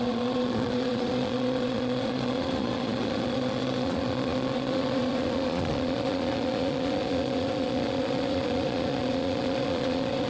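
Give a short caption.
Semi-truck diesel engine heard from inside the cab, pulling up through the gears: its pitch climbs and drops back at each of several upshifts.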